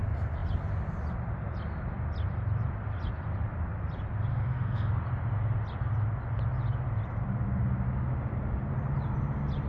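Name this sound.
bird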